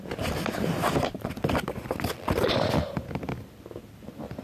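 A folded paper leaflet being unfolded and handled: intermittent soft rustles and small crinkles, thinning out about three seconds in.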